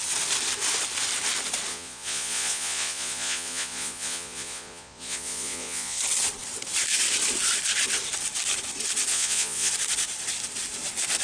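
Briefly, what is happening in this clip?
Dry cottonwood inner-bark fibres rustling and crackling close up as hands rub, twist and tear them into a bird's-nest tinder bundle, with a few sharper snaps.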